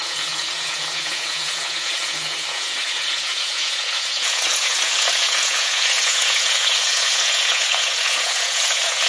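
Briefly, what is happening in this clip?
Chicken pieces sizzling as they fry in oil in a nonstick pan, with faint clicks of a metal spoon and spatula turning them.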